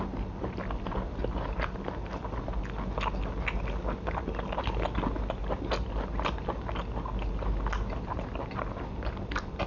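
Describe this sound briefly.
Two people chewing and smacking their lips as they eat fufu, soup and meat with their hands, picked up close by lapel microphones: a steady run of small, irregular clicks and smacks.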